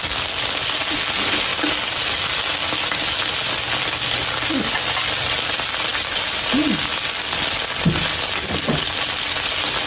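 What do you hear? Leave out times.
Slices of beef and pork belly sizzling steadily in hot fat on high heat, with a few sharp clicks from utensils.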